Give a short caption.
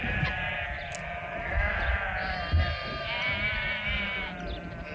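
A large flock of sheep bleating, with many calls overlapping continuously.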